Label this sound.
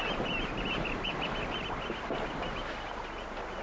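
bird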